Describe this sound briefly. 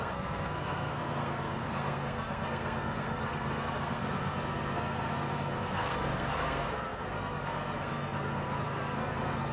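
Home-built 424cc inline-twin engine, two Predator 212 single-cylinder four-strokes coupled together, idling steadily on its first run with the idle set a bit high.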